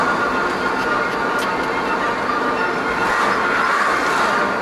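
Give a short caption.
Steady road and engine noise heard inside a moving car.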